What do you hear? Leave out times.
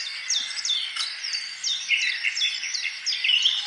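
A chorus of many small birds chirping together, with rapid, overlapping short calls, many of them falling in pitch.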